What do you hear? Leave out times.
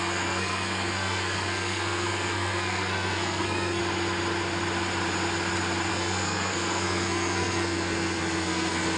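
A vehicle engine running steadily, slowly growing louder.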